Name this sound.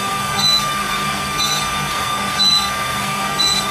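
laser unit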